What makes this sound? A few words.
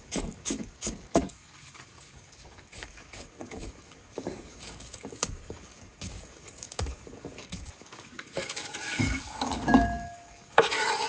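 knife chopping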